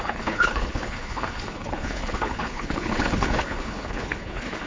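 Mountain bike riding down a rough dirt trail: tyres rolling over dirt and stones with the bike clattering in many small knocks over a steady low rumble.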